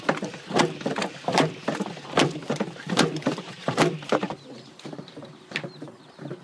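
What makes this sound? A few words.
stirring paddle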